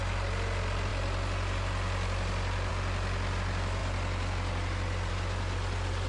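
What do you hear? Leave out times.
Tractor engine running steadily under load while ploughing a flooded rice paddy.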